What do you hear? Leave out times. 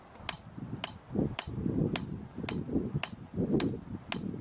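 A metronome ticking at 110 beats per minute.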